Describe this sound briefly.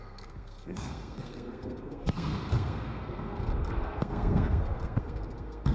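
Volleyballs being served and passed in a gym: repeated sharp slaps of hands and forearms on the ball and thuds of the ball on the wooden floor, ringing in the large hall.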